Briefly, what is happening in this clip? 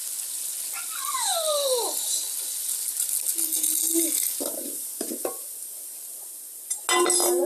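Sauce frying in a small metal pan over a wood fire.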